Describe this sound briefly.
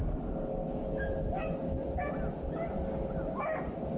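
A pack of beagles baying on a freshly jumped rabbit's trail: repeated yelping bays in bunches, overlapping, with short gaps between runs of cries.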